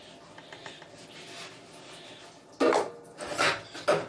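A metal spoon knocking and clattering against a stainless steel bowl, about three sharp strikes with a short ring, starting near the end after a quiet stretch.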